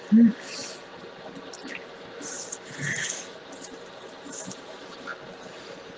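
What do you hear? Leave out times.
Paper and cardstock rustling and sliding under the hands as layered card panels are pressed down and shifted into position, in short scattered scrapes.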